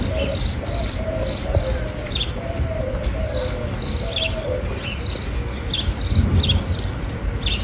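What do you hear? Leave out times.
Small birds chirping repeatedly, with two runs of quicker, lower notes, over a steady low background rumble.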